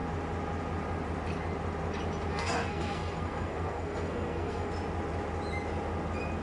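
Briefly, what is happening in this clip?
Diesel locomotive engine running steadily, a deep even hum with a fast pulse, heard close from the cab.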